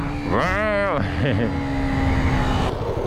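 On-board sound of a Yamaha YZF-R125 single-cylinder 125cc motorcycle being ridden: a steady engine hum under rumbling wind noise on the microphone, with a man's wordless vocal sounds over it.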